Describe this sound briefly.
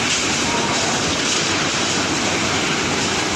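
Typhoon wind and heavy rain: a steady rushing noise of wind-driven rain.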